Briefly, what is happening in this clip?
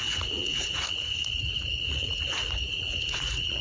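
Night insects, crickets among them, keep up a steady, high-pitched, faint chorus, with scattered faint clicks over it.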